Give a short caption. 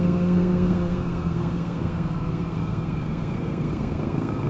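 Kawasaki ZX-25R motorcycle's inline-four engine idling.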